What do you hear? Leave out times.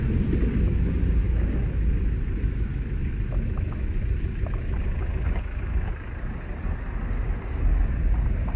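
Wind rumbling and buffeting on an action camera's microphone, with a few faint clicks.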